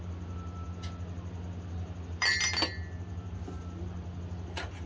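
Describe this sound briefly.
Ceramic mugs clinking against each other and against a plastic tray as they are set out.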